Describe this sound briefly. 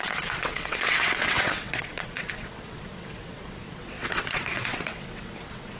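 Small clear plastic zip bags of round diamond-painting drills crinkling as they are handled, in several bursts with short pauses between.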